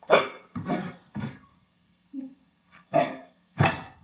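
Puppy barking: five short, sharp barks, three in quick succession early and two near the end, with a small yip between them.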